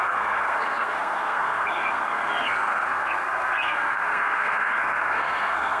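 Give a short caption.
Outdoor ambience of a steady, even hiss.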